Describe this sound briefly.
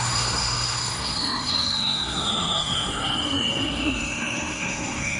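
Pratt & Whitney PT6A-60A turboprop of a Beechcraft King Air 350i spun on its starter for a compressor wash, over a steady hum.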